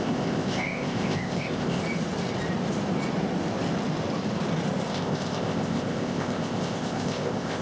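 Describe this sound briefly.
Freight train of double-deck car-carrier wagons rolling past: a steady rumble of steel wheels on the rails.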